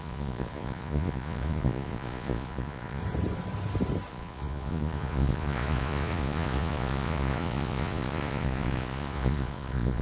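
Boat underway at speed: a steady engine drone under heavy wind buffeting on the microphone, with water rushing past the hull. The water hiss grows louder about halfway through, and the sound cuts off abruptly at the end.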